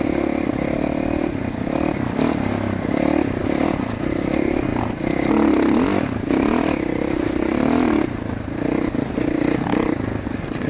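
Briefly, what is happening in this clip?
2021 Gas Gas MC450F's single-cylinder four-stroke engine running under load while the dirt bike is ridden, the throttle opening and closing so the engine note keeps rising and falling.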